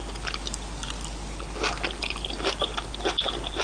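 Close-miked chewing of a mouthful of salad, with tomato and crisp cabbage leaves. Soft for the first second and a half, then wet clicks and crunches come thick from about two seconds in.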